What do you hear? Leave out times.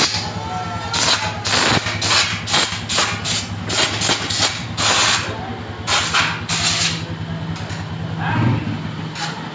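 Compressed-air blow gun blowing out the motorcycle's front sprocket and chain area: a long continuous blast.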